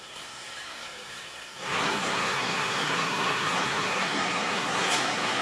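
A steady spray of liquid pattering down like heavy rain starts suddenly about one and a half seconds in, loud and even, after a quieter hiss.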